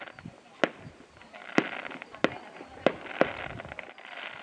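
Aerial fireworks shells bursting: five sharp bangs, the first few about a second apart and the last two in quick succession.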